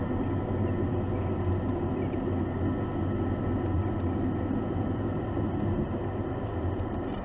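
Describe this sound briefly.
Cabin noise of a Boeing 737-800 taxiing, its CFM56 turbofan engines near idle.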